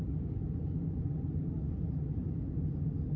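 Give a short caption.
Steady low rumble of cabin noise inside an Airbus A321-211 on descent, the drone of its CFM56 turbofans and the airflow over the fuselage heard from a window seat.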